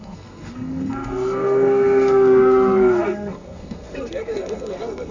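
Cattle mooing: one long, loud moo from about a second in, lasting some two and a half seconds, and another beginning near the end.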